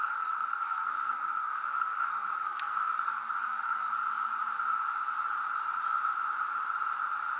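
Dense chorus of periodical cicadas: a loud, steady, unbroken whir. A faint click comes a little before three seconds in.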